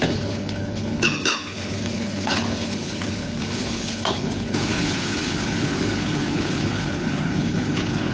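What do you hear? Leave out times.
Steel ladle stirring and scraping in a wok, with food sizzling, over the steady rush of a commercial gas wok burner.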